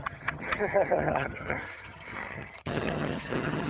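Wind rush and road noise from a bicycle-mounted camera while riding a road bike, with a short burst of a man's laughter about a second in. The sound cuts off abruptly near three seconds and resumes with a different texture.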